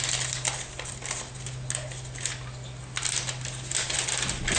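Wax paper crinkling and rustling in short scattered bursts as it is handled, busiest toward the end, over a low steady hum.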